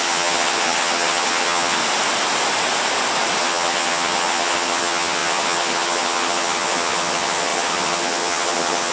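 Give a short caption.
Shallow river running over stones and small rapids: a steady, even rush of water.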